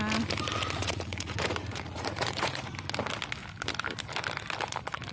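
A crinkly plastic snack packet being handled and opened, with a dense run of irregular crackling and rustling.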